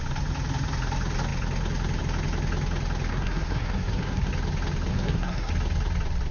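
Sailboat's inboard diesel engine idling steadily with a rapid clatter, just started and drawing its cooling water from a bucket of Barnacle Buster descaling solution, which it pumps through the heat exchanger and hoses.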